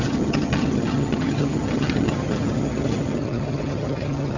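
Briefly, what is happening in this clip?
Kitchen noise while deep-fried chicken is handled: a steady sizzle and hum under crunching and crackling of the crisp fried pieces.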